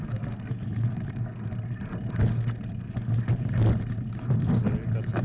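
Mountain bike riding over rough ground, recorded on board: a steady low rumble with irregular rattles and knocks from the bike.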